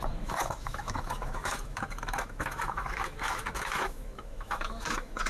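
Irregular clicks, taps and rattles of small boxed items being handled and set down, several a second and uneven.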